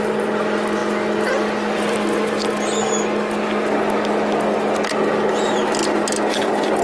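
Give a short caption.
Scattered sharp clicks and taps of hand tools on a heavy-duty diesel engine's exposed valve train, over a steady hum.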